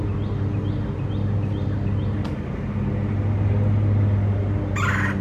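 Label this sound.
birds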